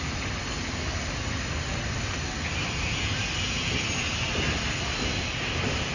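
Steady construction-site background noise: a low rumble throughout, with a higher hiss joining about two and a half seconds in.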